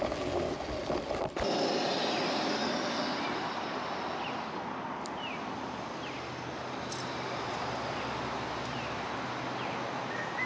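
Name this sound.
remote-control truck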